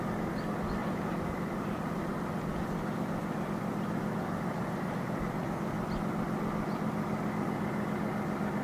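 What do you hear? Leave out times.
CSX diesel-electric locomotive working hard at full throttle (notch 8), its engine a steady, heavy drone as it pulls its train toward the listener.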